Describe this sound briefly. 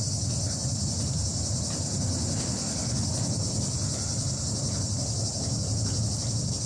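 Steady high-pitched insect chorus, an even continuous trilling drone, over a low background rumble.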